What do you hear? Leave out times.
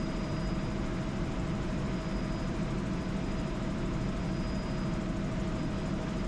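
Helicopter in flight heard from inside its cabin: a loud, steady drone of engine and rotor, with a constant high whine running through it.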